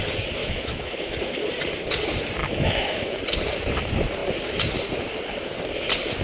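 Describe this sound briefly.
Cross-country skis gliding on a groomed snow track with a steady hiss and rumble.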